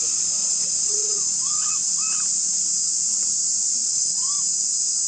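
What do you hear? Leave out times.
Steady high-pitched insect chorus.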